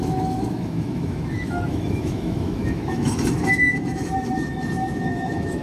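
Tram running on its rails: a steady rumble with thin squealing tones from the wheels that come and go, and a short burst of clicking about three seconds in.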